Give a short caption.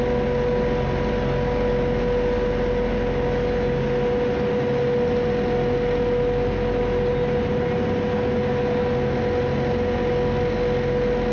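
Friendship boat's engine running steadily under way: a constant drone with a steady whine over it.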